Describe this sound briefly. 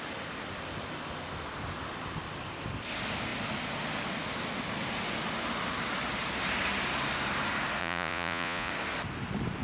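Car tyres hissing and splashing through floodwater on a wet road, the rushing noise swelling and fading as vehicles pass.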